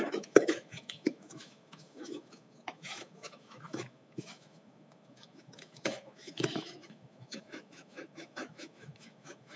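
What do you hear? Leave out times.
A taped cardboard shipping box being opened by hand. A small blade slits the packing tape, the tape is pulled away, and the cardboard flaps scrape and crackle, in irregular bursts with short pauses between them.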